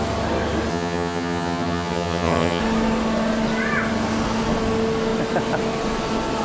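Steady machine hum with two steady tones running through it, and a low drone underneath that drops away about two seconds in.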